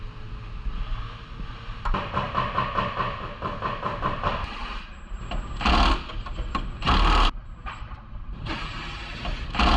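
Sheet-metal rocker panel scraping and rattling as it is shifted by hand. Then a cordless impact wrench hammers a door hinge bolt in three short bursts, two close together and one near the end.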